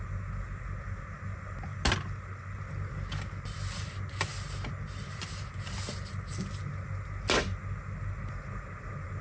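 Hands handling a 4K Blu-ray steelbook case: a sharp click about two seconds in, the paper digital-code insert rustling in the middle, then a louder sharp click near the end as a fingertip goes to the disc in its plastic tray.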